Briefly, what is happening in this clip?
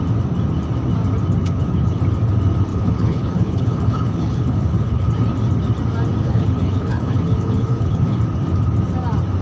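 Steady drone of a bus's engine and tyres heard from inside the moving bus at highway speed, with a thin steady whine over it.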